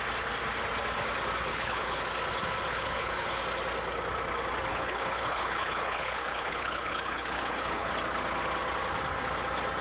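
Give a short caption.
Diesel garbage truck engine idling, loud and steady.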